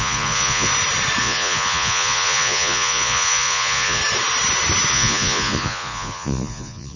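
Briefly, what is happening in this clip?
Electric drill running in long stretches as it bores holes through a plastic water jug.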